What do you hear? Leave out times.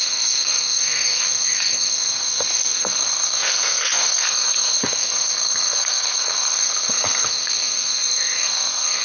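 Night insect chorus of the tropical forest: a steady, high, shrill insect trill holds throughout.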